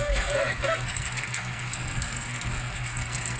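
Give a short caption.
Plastic pepper sachet crinkling with faint scattered clicks as ground black pepper is pinched out and sprinkled, over a steady low hum.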